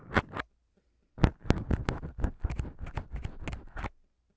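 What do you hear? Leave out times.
Plastic disposable syringes worked close to the microphones: plungers rubbing and clicking in their barrels, giving rapid clicks and scratchy rubbing in several bursts with short pauses.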